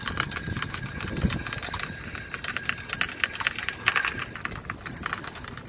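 Spinning fishing reel being cranked to wind in line: a fast, even ticking from the reel, over a steady high whine. The ticking stops near the end.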